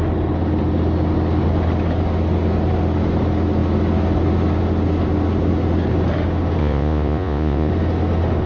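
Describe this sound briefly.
Peterbilt 362 cabover truck's diesel engine and road noise inside the cab while cruising on the highway: a steady, loud low drone.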